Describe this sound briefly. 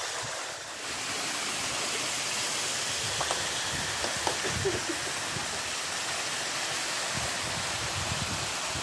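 Small waterfall splashing down a rocky stream bed, a steady rushing of water, with a few low bumps on the microphone.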